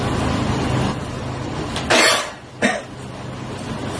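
A person coughing twice, a loud cough about two seconds in and a shorter one a moment later, over a steady low room hum.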